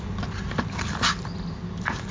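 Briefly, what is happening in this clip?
Mayonnaise-dressed salad leaves being tossed by hand in a plastic tub: wet squishing and rustling.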